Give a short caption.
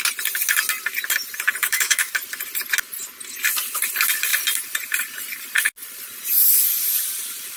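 Dried anchovies frying in hot oil in a wok, a steady patter of small crackles and ticks.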